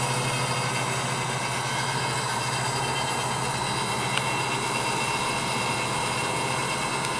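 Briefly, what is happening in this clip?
Lathe converted to a cam grinder running, with its tool post grinder's wheel spinning and grinding a practice cam blank: a steady mechanical hum and whine, level throughout.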